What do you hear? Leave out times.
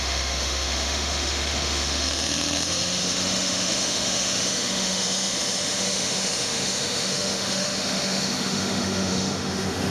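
Rába Steiger articulated tractor's diesel engine running steadily under load while pulling a plough.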